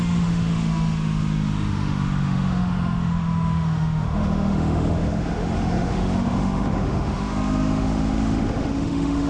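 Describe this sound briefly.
Yamaha WR250's single-cylinder four-stroke engine being ridden, its pitch climbing and falling again and again as the throttle opens and closes.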